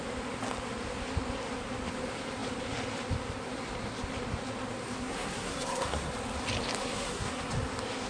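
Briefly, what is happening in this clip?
A swarm of Russian honey bees buzzing in a steady hum.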